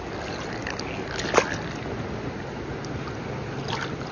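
Steady rush of flowing river water, with a brief sharp knock about one and a half seconds in.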